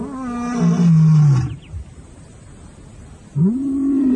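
Male lion roaring: two long roars, each sweeping up in pitch at the start, holding, then dropping lower before breaking off. It is a territorial call announcing the pride males to the neighbourhood.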